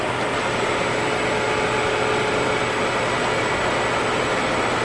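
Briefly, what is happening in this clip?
Steady background hiss with faint, steady hum tones: room tone with no distinct events.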